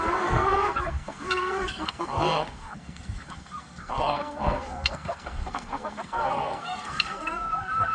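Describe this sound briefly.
Chickens clucking and a domestic goose honking off and on while the mixed flock feeds.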